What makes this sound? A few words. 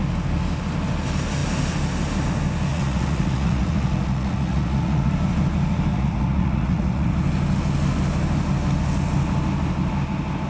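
ship engine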